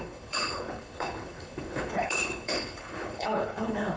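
Metal fork clinking against a ceramic bowl while stirring and mashing brown sugar and cinnamon, in a handful of sharp, irregular clinks.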